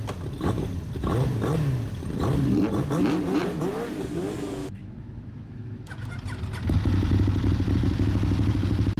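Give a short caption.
Open-exhaust Yamaha YZF750R four-cylinder race bike engines blipped repeatedly, the revs rising and falling. After a brief break, a Honda VTR1000 SP-1's V-twin settles into a steady idle.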